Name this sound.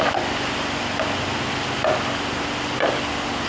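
tongs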